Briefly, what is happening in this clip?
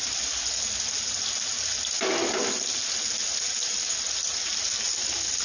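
Breadcrumb-coated chicken pieces deep-frying in hot oil in a kadai, a steady sizzle, the gas kept low so the raw chicken cooks through.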